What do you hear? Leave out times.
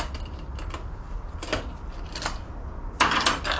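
Open-end wrench clicking and clinking irregularly against a power steering AN line fitting as the fitting is worked loose.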